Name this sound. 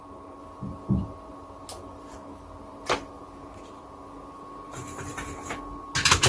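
hand tools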